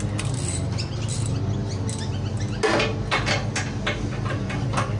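Scattered sharp clicks and knocks of tools and bolts on the steel bullbar mounts as it is bolted up under the bumper, with one loud clack about three seconds in and another near the end.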